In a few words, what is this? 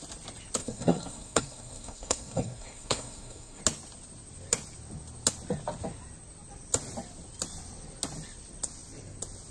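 knocks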